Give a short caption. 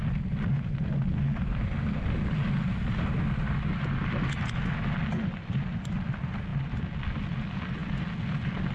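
Wind buffeting the microphone as a steady low rumble while mountain bike tyres roll and crunch over a loose gravel and dirt trail.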